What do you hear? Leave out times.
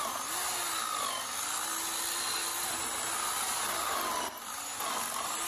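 Corded Ryobi electric drill boring out a hole in a steel bracket, its motor pitch wavering as the bit bites under load.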